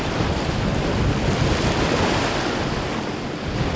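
Ocean waves breaking and washing in rough water, a steady rushing surf that swells about two seconds in, with wind buffeting the microphone.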